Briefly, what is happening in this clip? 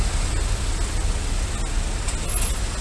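Steady low rumble of road traffic in a slow queue of cars, taxis and buses, heard from a motorcycle, with an even hiss over it.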